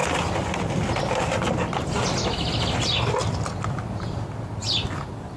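Outdoor birds chirping: a short rapid trill and a few quick falling calls, over scattered light clicks and rustles of small plastic packaging being handled.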